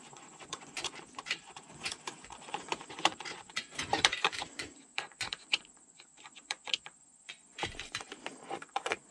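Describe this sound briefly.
Torx screwdriver backing screws out of a truck's plastic steering-column cover: scattered light clicks, taps and scrapes of the tool and hands against the plastic at uneven intervals.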